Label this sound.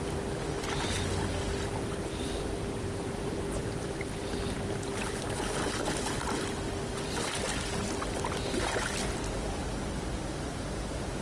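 fish splash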